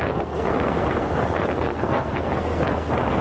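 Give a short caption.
Motorcycle engine running steadily while riding along a road, with wind buffeting the microphone.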